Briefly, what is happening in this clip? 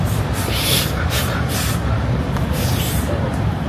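City street ambience: a steady low traffic rumble.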